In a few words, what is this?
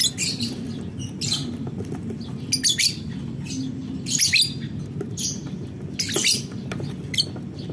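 lovebird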